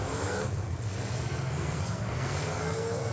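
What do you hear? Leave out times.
Several eight-cylinder demolition derby car engines running hard, revving up and down over one another as the cars ram each other, with a few sharp bangs of metal on metal from collisions.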